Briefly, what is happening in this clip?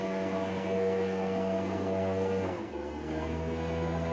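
Leaf blower running with a steady rush of air over a motor hum.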